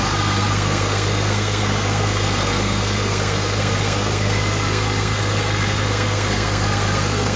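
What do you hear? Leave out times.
Mahindra 585 tractor's diesel engine running steadily with a constant low drone and a faint whine, while the tractor pulls a rotavator through a flooded paddy field during puddling.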